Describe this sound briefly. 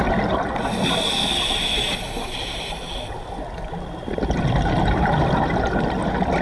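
Scuba diver breathing through a regulator.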